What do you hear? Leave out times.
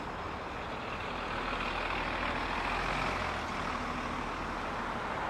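Street traffic at a city intersection.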